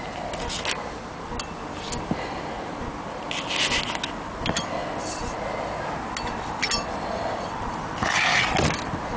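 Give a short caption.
Handling noise from an antique Willcox & Gibbs cast-iron sewing machine hand crank on its wooden base: scattered clinks, scrapes and knocks as it is turned and moved.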